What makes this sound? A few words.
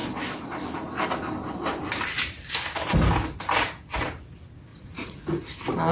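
torch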